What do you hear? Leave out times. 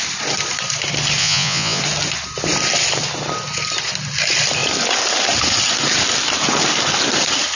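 Footsteps crunching and rustling through dry leaves and grass, uneven and irregular.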